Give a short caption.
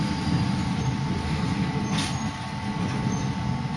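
Hakone Tozan Railway electric train running on the line, heard from inside the car: a steady rumble of wheels and running gear with occasional clicks over the rail joints.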